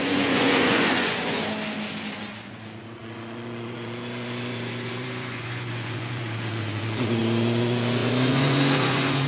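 Big Kawasaki motorcycle engine running hard on a race track. The engine note drops about one and a half seconds in and climbs again in the last few seconds, where it is loudest.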